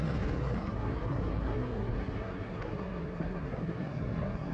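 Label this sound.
truck engine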